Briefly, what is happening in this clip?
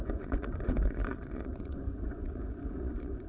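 Steady, muffled rumble of wind buffeting and vibration on a moving action camera, with scattered sharp clicks and knocks from the camera's mount jolting over the dirt path.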